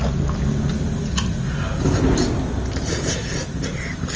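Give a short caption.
Eating at a table: chopsticks and a spoon clicking irregularly against ceramic bowls and a pot, with chewing in between.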